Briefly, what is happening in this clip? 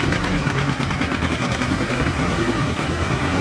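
A procession of vintage farm tractors drives past one after another, their engines running steadily. The engine note shifts as each tractor goes by.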